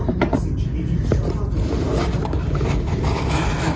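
Cardboard mailer box being handled, with a few light taps and scrapes against it.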